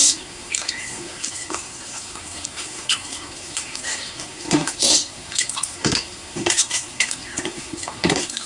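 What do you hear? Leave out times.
Wet eating sounds of a meal eaten by hand: fingers kneading rice and fish curry on a plate, and chewing.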